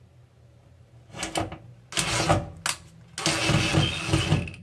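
DeWalt 20V cordless drill/driver driving a metal hollow-wall anchor into drywall, run in several short bursts, the longest about a second and a half near the end.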